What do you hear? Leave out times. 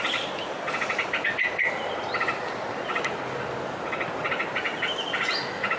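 Yellow-vented bulbul calling in short staccato notes, repeated throughout.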